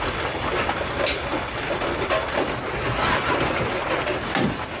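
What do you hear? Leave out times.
Steady patter of light drizzle on a leaf-thatched hut roof.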